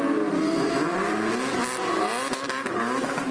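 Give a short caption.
Several vehicle engines revving up and down again and again at high revs, their pitches overlapping and wavering without a break.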